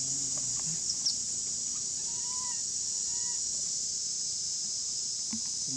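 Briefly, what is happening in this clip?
Steady high-pitched drone of insects, with a few short rising-and-falling bird calls and a couple of sharp clicks.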